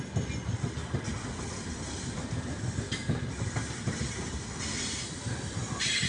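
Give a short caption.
Trenitalia Frecciargento electric high-speed train pulling slowly into a station platform, its wheels rumbling steadily on the rails.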